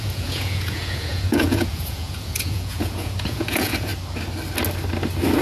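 A few light clicks and rustles of a wiring harness connector and its wire bundle being handled, the loudest click about three and a half seconds in, over a faint low steady hum.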